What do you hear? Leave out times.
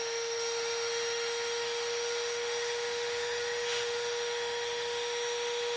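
Compact trim router with a V-groove bit cutting along an aluminium T-slot extrusion, a high steady whine.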